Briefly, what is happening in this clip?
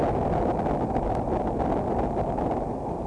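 Car driving, its road and engine noise picked up loud and distorted by a cheap dashcam microphone.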